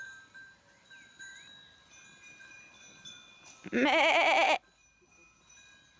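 A sheep bleats loudly once, about four seconds in: a single quavering call just under a second long. Faint steady ringing tones and a few bird chirps lie underneath.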